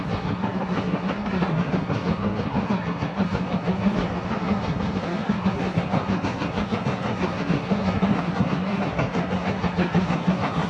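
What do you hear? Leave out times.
Steam locomotive hauling a freight train, its exhaust beats coming fast and steady and growing louder as it approaches.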